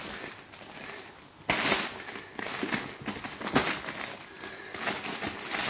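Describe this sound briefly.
Kittens scuffling around a fabric play tunnel.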